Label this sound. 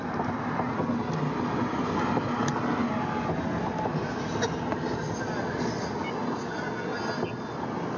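car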